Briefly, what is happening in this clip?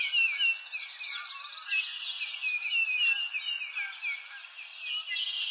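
A dense chorus of songbirds chirping and twittering: many short, high chirps and quick sweeps overlapping without pause.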